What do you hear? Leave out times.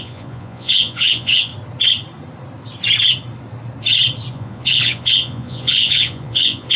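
Budgerigars chattering.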